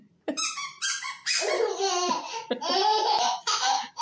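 A four-month-old baby laughing: high-pitched squeals begin about half a second in, then come repeated bouts of laughter.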